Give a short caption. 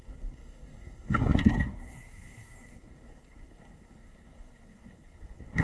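A diver breathing underwater through breathing apparatus.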